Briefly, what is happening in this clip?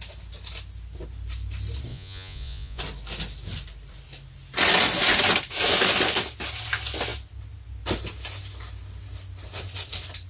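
Plastic bags and clothing rustling and crinkling in irregular bursts, with occasional knocks, as items are pulled from bags and packed into a cardboard box, over a low steady hum.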